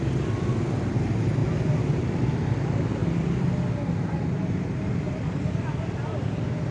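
A large coach bus's diesel engine running at low revs as the bus creeps slowly forward, a steady low hum, with voices and street traffic in the background.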